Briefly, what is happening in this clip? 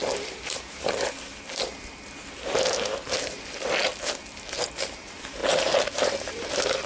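White cloth towels pushed and packed down by hand into a plastic measuring jug, making a dozen or so irregular short rustling strokes of cloth against plastic.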